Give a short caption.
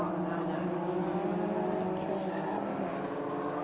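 A pack of Peugeot 208 race cars driving past on a circuit, several engines overlapping, each rising in pitch under acceleration and dropping back at gear changes.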